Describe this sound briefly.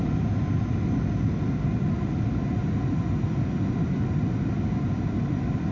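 Steady airliner cabin noise on the approach: a dense, unchanging drone of engines and airflow, with a few faint steady tones over it.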